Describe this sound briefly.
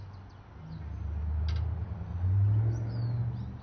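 Outdoor ambience with birds chirping.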